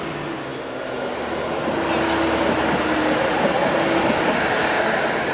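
Low-floor electric tram running along its track, the rolling wheel and motor noise growing louder about one and a half seconds in and then holding steady.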